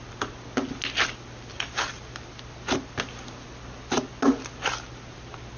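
Mint-green butter slime made with Daiso clay being pressed, poked and spread by hand, giving irregular short pops and clicks, the bubble pops of air trapped in the slime, about a dozen of them, the loudest about four and a half seconds in.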